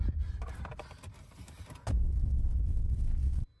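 Loud, deep rumble with a flurry of clicks and crackling in the first two seconds, then a second heavy rumble about two seconds in that cuts off abruptly shortly before the end.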